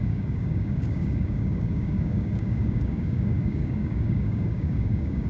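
Steady low rumble of cabin noise inside a Boeing 737-800 on approach with flaps extended, from its CFM56 engines and the airflow over the fuselage, with a faint steady high whine.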